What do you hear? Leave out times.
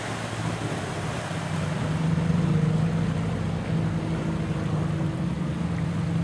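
Mercedes-Benz 230GE G-Wagen's engine running under load off-road.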